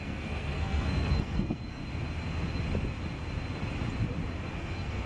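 Bombardier Learjet 31A's twin Garrett TFE731 turbofans running at power as the jet rolls along the runway on its takeoff run: a steady jet rumble with a thin high whine held throughout.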